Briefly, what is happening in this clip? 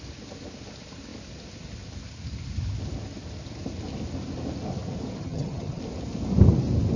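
Thunderstorm: steady rain with rolling thunder.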